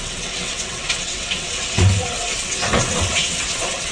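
Pieces of marlin frying in hot oil in a pan: a steady sizzle with scattered crackles. Two dull thumps come about two and three seconds in.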